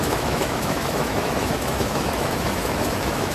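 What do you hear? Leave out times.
Steady rain falling on garden plants and stone paving, a constant hiss dotted with many sharp individual drop ticks.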